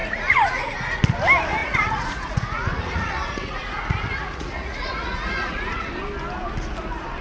Mülheim, Köln, Deutschland - playground, evening ambience
Köln Mülheim, summer evening, playground
(Sony PCM D50, Primo EM172)
Köln, Germany, 15 August 2016, 20:20